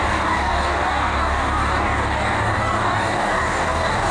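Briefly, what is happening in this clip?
Diesel engine of an Oshkosh airport deice truck running steadily.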